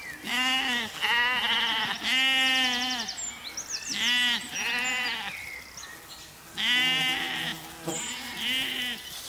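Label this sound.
sheep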